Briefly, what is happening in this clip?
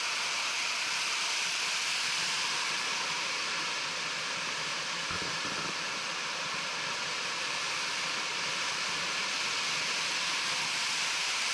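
Rapids of a glacier-fed river rushing over boulders: a steady, loud hiss that swells slightly and holds.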